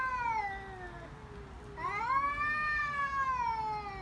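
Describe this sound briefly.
Domestic cats yowling in a face-off.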